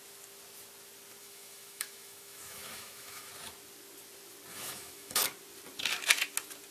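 X-Acto craft knife scratching through linen paper along a metal ruler on a cutting mat, after a single click about one and a half seconds in. Near the end come a cluster of sharper scrapes, rustles and taps as the paper and ruler are handled.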